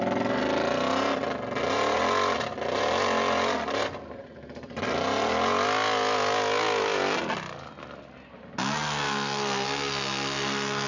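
Can-Am mud ATV's engine revving up and down in repeated bursts as it claws over a log obstacle, dropping away briefly twice, then held at a steady high pitch for the last few seconds.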